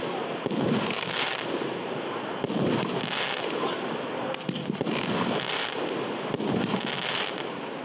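Gaoo 'Amazing Night' F2 fireworks battery firing four shots: each a sharp launch pop, followed about half a second later by a short crackling burst as the stars break.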